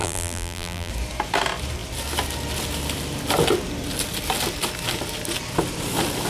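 Clear plastic wrapping and a woven plastic sack crinkling and rustling as they are handled and pulled open, with scattered crackles. Two louder crackles come about one and three seconds in.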